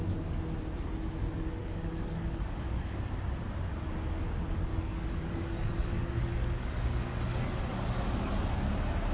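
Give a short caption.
City road traffic.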